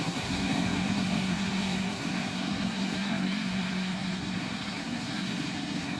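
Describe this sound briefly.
Kubota DC70 Plus combine harvester's diesel engine running steadily under load as it harvests rice.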